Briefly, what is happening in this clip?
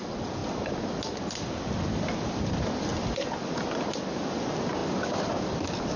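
Dry dead branches being snapped by hand over the knee: a series of sharp wooden cracks at irregular intervals.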